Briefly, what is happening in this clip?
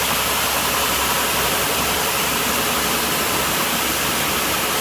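Mark VII Merchandiser in-bay automatic car wash running mid-cycle: a steady hiss of water or soap spray against the car over the machine's running noise.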